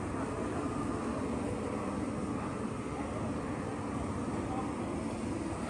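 Propane torches running with a steady, even rushing noise as they singe plucked chickens.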